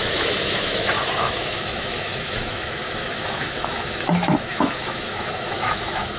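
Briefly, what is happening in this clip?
Cooking sounds: a steady sizzling hiss with scattered sharp knocks of a utensil against a pot.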